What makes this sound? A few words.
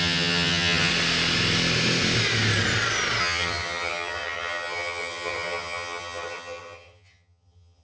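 power tool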